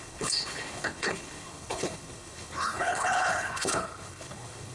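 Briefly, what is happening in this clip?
A rooster crowing a few times in the background, among sharp clacks and knocks of dishes and a metal basin being handled.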